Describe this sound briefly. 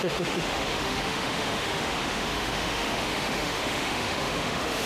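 Steady, even rush of flowing river water.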